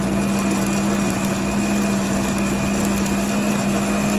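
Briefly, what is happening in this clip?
Countertop blender motor running continuously at speed, blending mixed fruit and juice into a smoothie: a steady motor whine over the churn of the liquid.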